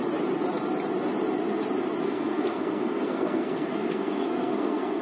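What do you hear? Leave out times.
A steady, engine-like hum fills the background, with faint clinks of forks and spoons on plates.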